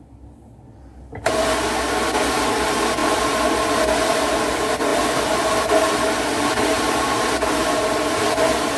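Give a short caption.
Electric drum carder running: a steady whirring hum at a fixed pitch as the drum turns.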